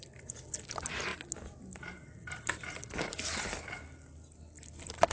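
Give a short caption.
Hands squeezing and lifting thick, wet mud slurry: irregular squelches and splats as the mud oozes through the fingers and drips back into the mass.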